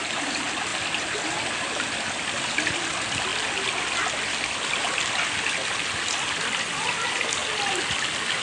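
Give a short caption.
Shallow, rocky stream flowing: a steady rush of water over stones.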